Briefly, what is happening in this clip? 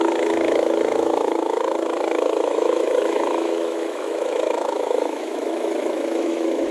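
Single-rotor helicopter flying low and hovering close by.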